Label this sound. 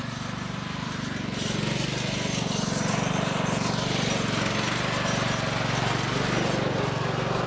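lawn mower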